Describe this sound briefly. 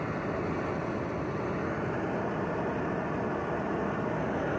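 Gas torch flame burning steadily against a bronze bust, heating the metal for a hot patina.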